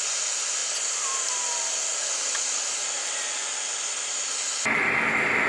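Steady hiss of a small forge's burner, starting and stopping abruptly.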